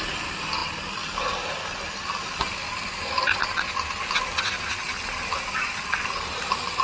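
Wilesco D430 live-steam engine running quietly, a steady hiss of escaping steam with faint scattered ticks. About three seconds in, a few sharp clicks and knocks come from the camera being handled.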